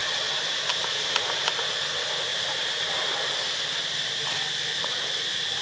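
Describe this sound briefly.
Steady, high-pitched insect chorus, with a few short sharp clicks.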